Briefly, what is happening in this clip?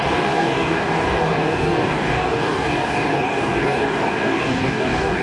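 Hyderabad Metro electric train rolling alongside the platform as it pulls into the station.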